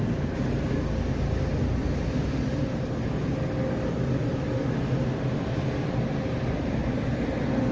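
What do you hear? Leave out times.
Automatic car wash equipment running outside the car, heard from inside the cabin as a steady rushing noise with a low rumble.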